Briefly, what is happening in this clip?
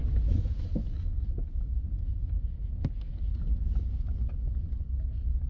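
Wind buffeting the microphone.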